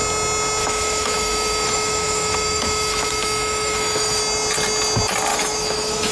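Steady electrical hum with scattered light clicks and knocks from a plastic truck door trim panel being handled, a cluster of them about four and a half seconds in.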